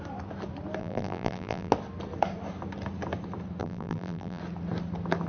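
A thin mix of mortar and PVA glue being stirred in a plastic tub: quiet, irregular clicks and taps as the stirrer scrapes and knocks against the tub, with a few sharper clicks about two seconds in and near the end. A low steady hum runs underneath.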